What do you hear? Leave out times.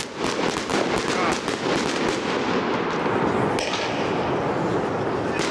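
Firework cake (multi-shot consumer battery) firing.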